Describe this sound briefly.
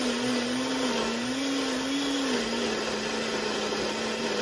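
NutriBullet personal blender running loud and steady as it blends an ice-filled protein shake.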